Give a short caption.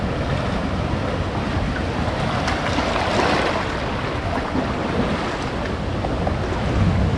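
Sea surf washing among shoreline rocks, with wind rumbling on the microphone.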